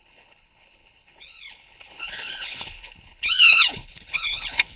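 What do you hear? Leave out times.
Cow elk giving a series of about six short, high-pitched squealing calls.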